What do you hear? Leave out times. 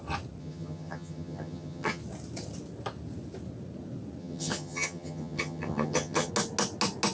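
Rusted steel vernier caliper clamped in a vise being worked by hand, metal clicking on metal: scattered light clicks.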